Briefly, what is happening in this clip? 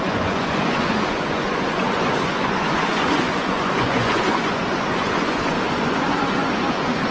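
Shallow cave stream water rushing and sloshing steadily as people wade through it.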